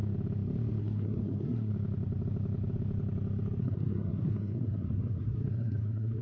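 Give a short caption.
Motorcycle engine running steadily under way.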